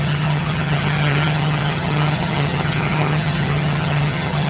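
Steady low electrical hum with a faint, fast, even flutter in it; nothing else stands out.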